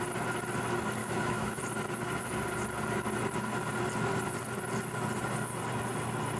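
Metal lathe parting off a spinning 4140 steel bar: the parting tool cutting steadily, with the lathe's drive humming in several steady tones under the cutting noise.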